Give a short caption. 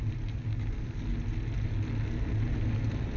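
Riding noise from a bicycle-mounted camera: steady wind rumble on the microphone with a gritty hiss from tyres on a gravelly lane surface.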